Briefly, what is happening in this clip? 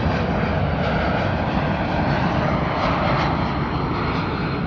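Airbus A220-300 airliner on final approach, its two Pratt & Whitney PW1500G geared turbofans at approach power.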